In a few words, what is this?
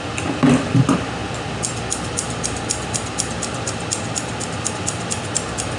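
scissors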